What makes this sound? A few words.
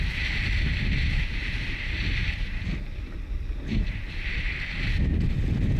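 wind noise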